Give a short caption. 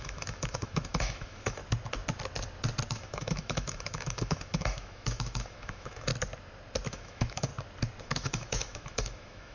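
Typing on a computer keyboard.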